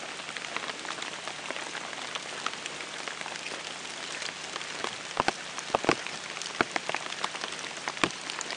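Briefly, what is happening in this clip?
Steady rain falling, a dense hiss of many small drops.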